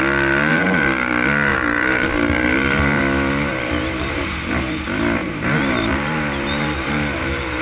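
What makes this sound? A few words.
dirt bike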